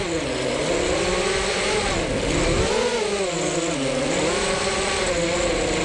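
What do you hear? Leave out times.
FPV racing quadcopter's motors and propellers whining, the pitch rising and falling constantly as the throttle is worked in fast flight.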